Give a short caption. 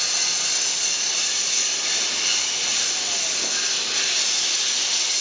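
EPS foam CNC shape cutting machine running while its wires cut through a foam block: a steady hiss, with faint whines that glide up and down in pitch.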